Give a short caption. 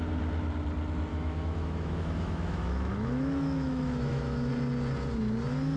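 Big-block Chevy 468 cubic inch V8 of a V-drive Sanger hot boat running underway, its pitch rising and falling with the throttle.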